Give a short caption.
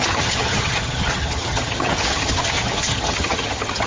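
CTM Ridge Xpert mountain bike rolling fast down a dirt forest trail. The tyres hiss and crunch over dirt and leaves, with frequent sharp clicks and knocks from the bike as it bumps over roots and stones.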